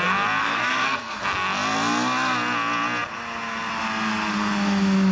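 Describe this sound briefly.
Rally car engines at full throttle, one car after another, revving up and dropping back through the gear changes.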